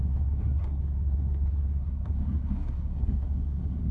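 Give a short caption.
Car interior noise: a steady low rumble from the car's engine and road, with a few faint scattered clicks.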